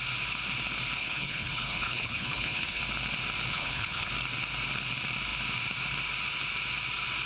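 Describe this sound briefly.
Sikorsky HH-60 Pave Hawk helicopter in flight, heard from a camera mounted outside the fuselage: a steady rushing noise of engines, rotors and passing air, with a thin constant whine through it.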